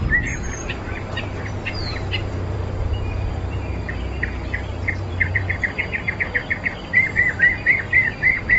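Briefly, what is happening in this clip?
Songbirds singing.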